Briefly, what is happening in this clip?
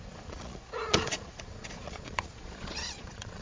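Siamese kittens wrestling on a terry towel: scuffling and rustling throughout, with a few short meows.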